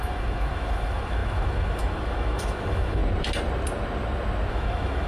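A few small, sharp metal clicks as a bolt and washers are handled and fitted against the steel frame and glass of a stove window, over a steady low rumble.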